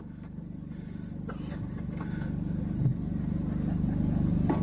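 Low engine of a motor vehicle running, growing steadily louder as it draws nearer.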